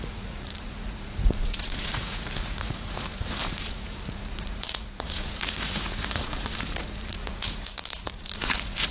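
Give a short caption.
Rolled-up plastic bubble wrap twisted and squeezed by hand close to the microphone: continuous crinkling with sharp bubble pops scattered through it, some in quick runs.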